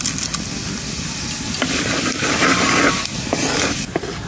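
Cumin seeds sizzling and crackling in hot mustard oil in an earthen handi. From about halfway, a wooden spatula stirring them adds a few sharp knocks against the pot.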